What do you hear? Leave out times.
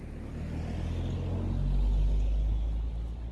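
A motor vehicle driving past close by.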